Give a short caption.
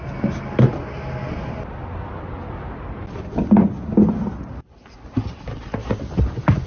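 About five sharp knocks over a low steady hiss.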